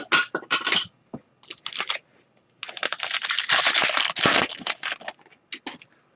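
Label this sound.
card pack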